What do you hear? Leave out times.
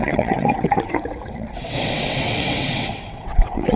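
Scuba diver breathing on a regulator, heard underwater: a short hiss on the inhale.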